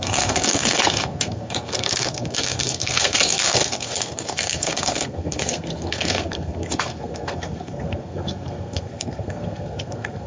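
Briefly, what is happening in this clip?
Chewing a crunchy croquant choux pastry.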